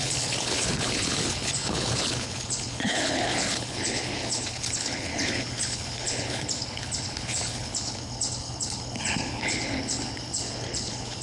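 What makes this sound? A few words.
plant handling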